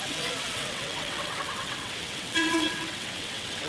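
Splash-pad fountain jets spraying and splashing steadily, with a short, single horn toot of steady pitch about two and a half seconds in.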